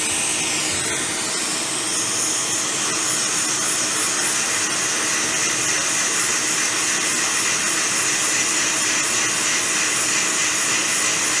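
Hot air rework station blowing a steady hiss of air, with a faint steady hum underneath, while it reflows a replacement battery connector onto a phone logic board.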